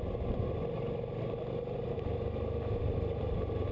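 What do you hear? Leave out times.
Old motorcycle's engine running at road speed under the rider, mixed with constant wind rush on the camera.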